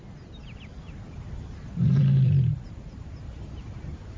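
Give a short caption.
Lioness in heat calling to attract males.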